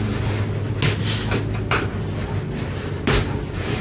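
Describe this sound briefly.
A sheet of cardstock being folded and creased by hand with a bone folder on a wooden table.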